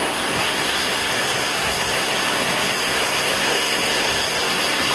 種瓜坑, 埔里鎮成功里 - Cicada and stream sounds
Cicada and stream sounds
Zoom H2n MS+XY